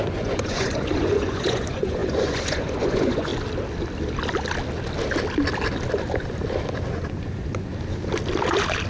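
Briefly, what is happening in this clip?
Shallow water sloshing and splashing as a small hooked snook thrashes at the surface while it is reeled in to the angler's legs and landed by hand.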